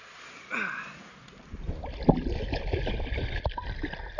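Water gurgling and sloshing with small knocks and clicks, louder from about two seconds in.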